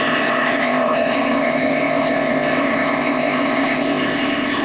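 Yamaha Enduro 40 hp two-stroke outboard motor running at a steady, unchanging speed, with water rushing and spraying past the lower unit and hull.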